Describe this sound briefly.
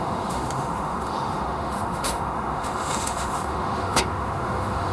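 Split wooden kindling sticks knocking against the steel body and door of an Anevay Frontier wood-burning stove as they are pushed into the firebox. There are a few sharp knocks.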